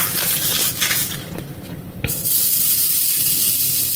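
Small plastic bag of glitter resin diamond-painting drills rustling as it is opened, then a single click, then the tiny drills poured out into a plastic tray with a hissing patter for about two seconds.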